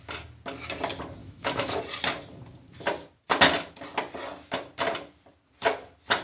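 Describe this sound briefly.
Steel spatula scraping and stirring a thick, crumbly bread-crumb and cream mixture around a steel kadhai, in an irregular run of rasping strokes with an occasional sharper knock against the pan.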